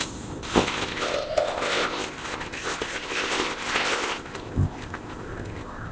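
Newspaper masking being pulled out of a freshly spray-painted scooter seat and crumpled: loud paper rustling and crinkling that stops about four seconds in.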